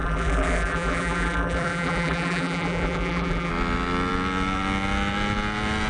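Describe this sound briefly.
Yamaha RX-King two-stroke single-cylinder engine ridden hard through a stock-style aftermarket exhaust.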